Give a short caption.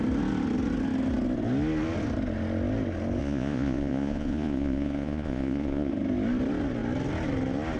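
2017 Husqvarna TE 250 two-stroke enduro motorcycle engine revving hard under load on a steep rocky climb, its pitch rising and falling constantly with the throttle.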